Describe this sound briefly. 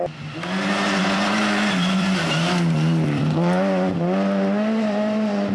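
A Škoda Felicia rally car's four-cylinder engine run hard on a special stage: the engine note climbs and drops again and again as the driver works through gear changes and lifts for bends.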